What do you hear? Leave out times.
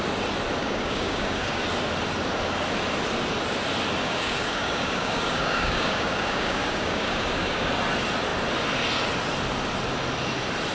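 Jet engines of a Boeing 787-9 running at ground idle on the apron.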